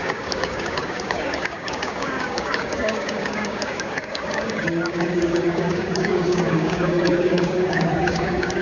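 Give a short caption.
Football fans chanting with voices gliding up and down.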